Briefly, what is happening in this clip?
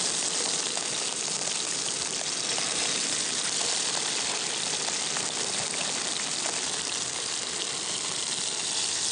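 Wood duck breast fillets and drumsticks sizzling in hot oil in a frying pan over a camp stove, a steady loud hiss.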